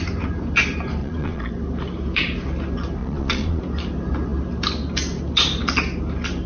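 Close-up mouth sounds of eating: irregular sharp, wet smacks and clicks from lips and finger licking while chewing taco, over a low steady hum.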